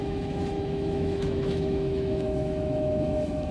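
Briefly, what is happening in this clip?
Berlin S-Bahn electric train running at speed, heard from inside the car: a steady rumble of wheels on rail with several held whining tones.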